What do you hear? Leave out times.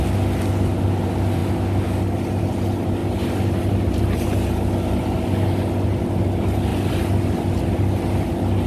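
A fishing boat's engine running steadily at an even speed, with a constant hum throughout.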